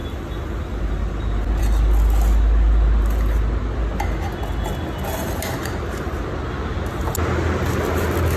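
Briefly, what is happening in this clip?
A few sharp clicks and taps of a knife against an electric contact grill's plates over a steady low rumble.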